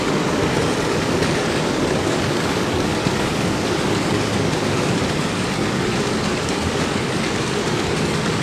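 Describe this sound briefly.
Model train running along layout track, a steady rolling rush of wheels on rail with motor hum from a pair of Union Pacific-painted diesel locomotives pulling covered hoppers.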